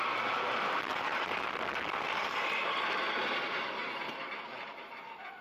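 Steady rushing road and engine noise of a moving car heard inside its cabin, fading out over the last two seconds.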